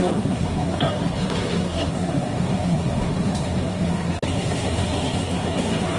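A steady, even machine hum, like a motor running, with a short knock at the very start and a couple of faint clicks after it.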